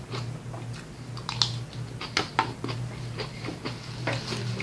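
Someone eating a leafy salad from a plastic takeaway container: faint, irregular clicks and crunches of a fork and chewing, over a low steady hum.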